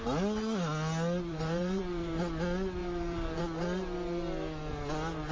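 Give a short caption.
Two-stroke Beta Track 50 supermoto with a 70 cc kit and Most expansion pipe, heard from the rider's seat while riding.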